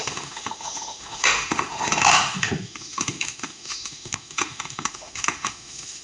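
Cooking oil heating in a wok, giving off scattered faint crackles and pops. Two louder sharp sounds stand out about one and two seconds in.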